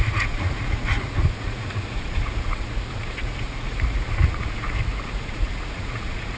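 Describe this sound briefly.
Mountain bike descending a dirt trail, heard from a camera mounted on the bike or rider: low wind rumble on the microphone, with clattering and rattling of the bike over bumps.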